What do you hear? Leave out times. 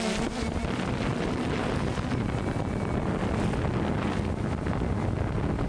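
DJI Phantom 2 quadcopter's motors and propellers buzzing, heard through its onboard camera, over a steady rushing noise. The pitch of the buzz dips and climbs back a few times as the throttle changes.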